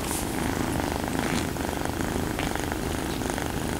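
Kitten purring steadily.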